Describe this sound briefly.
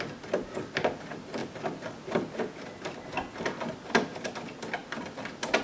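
Screwdriver driving a doorknob's mounting screws.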